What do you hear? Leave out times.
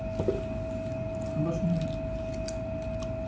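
Metal ladle stirring and scooping crushed watermelon pulp and juice in a hollowed-out watermelon half: wet squishing with a few sharp clicks of metal. A steady tone hums underneath throughout.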